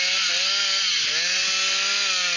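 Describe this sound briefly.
Stihl two-stroke chainsaw running at full throttle while cutting through a thick dead oak trunk.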